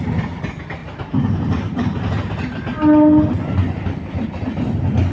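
A train running past, rumbling and clattering, with one short horn blast about three seconds in.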